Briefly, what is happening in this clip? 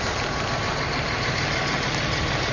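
Pickup truck carrying a slide-in camper creeping along slowly, its engine running steadily at low revs.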